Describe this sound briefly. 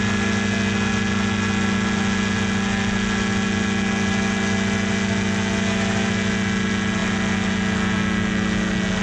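Paratrike's engine and pusher propeller running steadily in flight, one even drone with no change in pitch.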